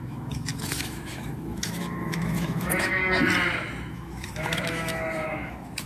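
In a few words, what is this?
sheep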